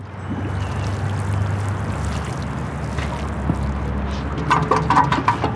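Water pouring and trickling from a plastic watering can onto a garden bed. About five seconds in, a short cluster of sharp clicks and taps stands out as the loudest sound.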